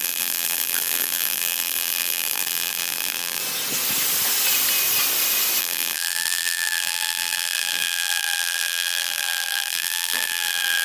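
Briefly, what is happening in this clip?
Workshop power tools cutting wood across several edited shots.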